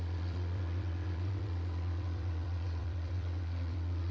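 The 30 hp outboard motor of an inflatable boat under way, running at a steady low drone, with wind and water noise, heard from aboard the boat.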